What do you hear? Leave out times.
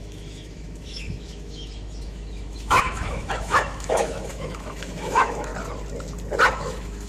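Street dogs in a fight, barking.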